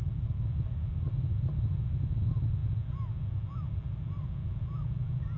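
A steady low rumble, with a faint series of short bird calls, each rising and falling, about two a second from about two and a half seconds in.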